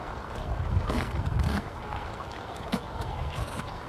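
A knife blade cutting into a cardboard parcel: a few short slicing scrapes over a low rumble.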